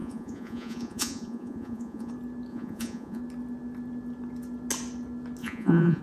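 A steady low hum with a few faint, isolated clicks of light handling, and a brief voiced sound near the end.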